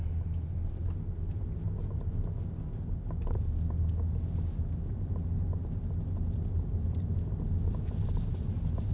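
Car cabin noise while driving: a steady low hum of engine and road heard from inside the car, with a few faint ticks.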